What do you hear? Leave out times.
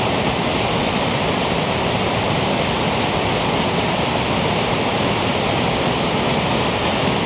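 Steady rush of whitewater rapids pouring over rocks.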